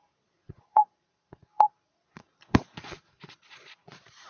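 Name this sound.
phone keypress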